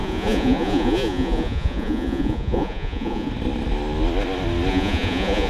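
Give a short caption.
Husqvarna TE 300 two-stroke enduro motorcycle ridden hard, heard from the rider's helmet, its engine revving up and dropping back again and again through the turns. Clattering knocks from the bike over the rough dirt track run through it.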